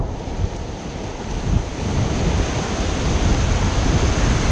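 River rapid: whitewater rushing steadily over rocks, with some wind buffeting the microphone.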